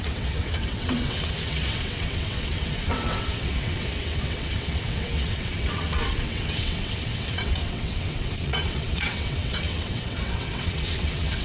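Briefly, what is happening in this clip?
Wagyu steak and garlic chips sizzling steadily on a teppanyaki steel griddle, with occasional sharp metallic clicks of the chef's spatula and knife striking the plate.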